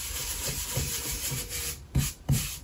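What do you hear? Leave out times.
A brush scrubbing wet pigment across a carved wooden printing block.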